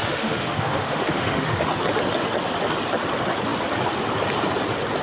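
Steady rush of flowing river water, an even noise with no clear events.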